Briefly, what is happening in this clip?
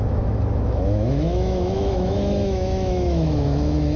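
A low steady rumble.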